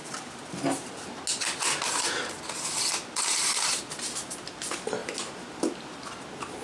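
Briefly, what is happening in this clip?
A rubber lens hood being handled and screwed onto a Vivitar 200mm telephoto lens: scattered scrapes, rubbing and light clicks of rubber against metal and plastic.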